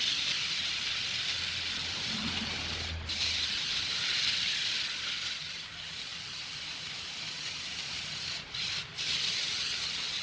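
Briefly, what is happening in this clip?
Abrasive sanding-belt strip hissing against a wooden vase spinning on a lathe, with the lathe's motor humming underneath. The hiss cuts out briefly a few times.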